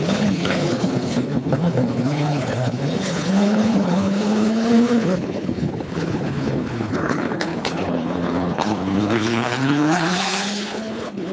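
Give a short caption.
Rally cars at racing speed on a stage, engines revving hard, the pitch climbing and dropping again and again with gear changes and braking as the cars pass.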